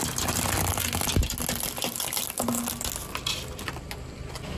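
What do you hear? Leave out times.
A car tyre rolling slowly over objects and crushing them.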